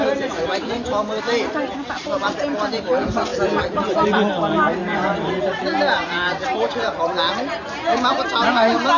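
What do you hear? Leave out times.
A group of people talking over one another, with a woman's voice closest.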